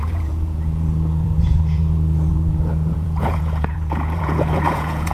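A big hooked rainbow trout splashing and thrashing at the lake surface, the splashing thickening into a busy burst about three and a half seconds in, over a steady low engine hum.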